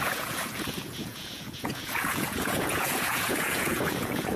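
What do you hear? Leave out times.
Water splashing and churning as a hooked hammerhead shark thrashes at the surface beside the boat, with wind buffeting the microphone.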